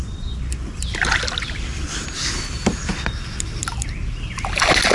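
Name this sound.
fish splash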